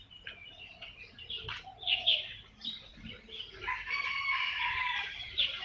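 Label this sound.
birds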